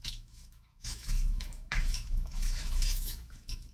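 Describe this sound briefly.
Close-miked chewing of food.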